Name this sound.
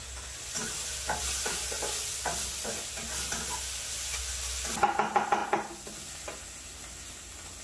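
frying food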